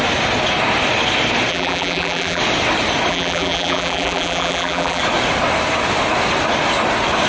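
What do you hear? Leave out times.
Large ceramic ball mill turning, its grinding charge tumbling inside the drum with a steady, dense clatter that starts a moment in.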